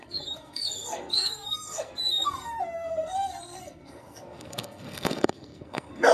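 Shelter dogs whining and yelping in high, sliding cries, with one longer whine that falls in pitch. A short rattling noise comes about five seconds in, and a loud bark near the end.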